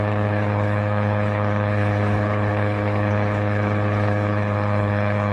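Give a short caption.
Onboard sound of a model biplane's engine running steadily at high power while towing a glider.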